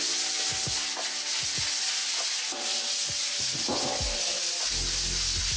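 Sandpaper worked back and forth by hand over a welded steel frame, a run of quick rubbing strokes that stops shortly before the end, preparing the metal for primer.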